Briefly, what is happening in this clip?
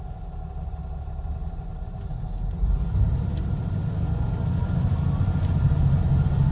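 Cummins ISX12 diesel engine of a 2017 MCI D4500CT coach running.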